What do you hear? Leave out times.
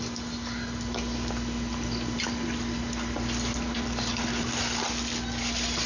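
Utensil clinking and stirring through a taco salad, with scattered sharp clicks over a steady low hum.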